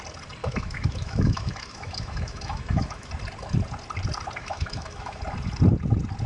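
Water trickling and splashing steadily in a garden pond, over irregular low rumbles that swell and fade, the strongest just after five and a half seconds in.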